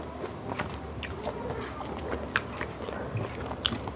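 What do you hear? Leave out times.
Close-miked eating sounds of rice and dal eaten by hand.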